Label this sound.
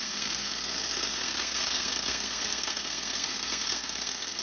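welder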